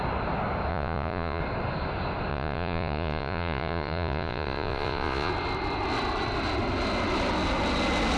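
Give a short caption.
Boeing E-4B (747-200B) on low final approach, its four GE F103 turbofans growing steadily louder with a high engine whine.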